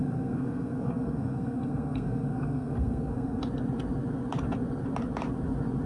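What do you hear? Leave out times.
Sparse, faint metal clicks and taps from a hand screwdriver with a T25 Torx socket bit driving screws into a DCT470 transmission's mechatronic unit.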